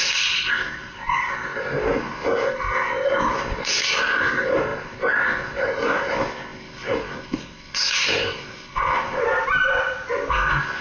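Puppy yapping in a quick string of short, high yips and barks, with three sharp clicker clicks about four seconds apart.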